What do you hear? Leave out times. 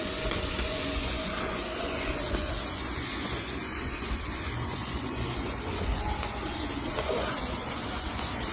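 Sparklers burning with a steady sizzling hiss.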